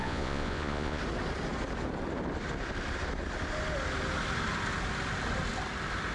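Engine and road noise of an open-sided 4x4 driving at town speed, heard from inside the vehicle, with wind buffeting the microphone. Steady rumble throughout.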